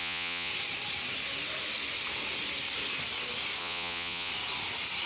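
Ornamental fountain's ring of water jets spraying and splashing into its basin: a loud, steady hiss.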